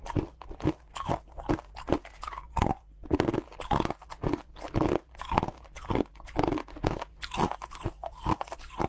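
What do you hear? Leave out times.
A person biting and chewing chunks of soft, snowy white ice.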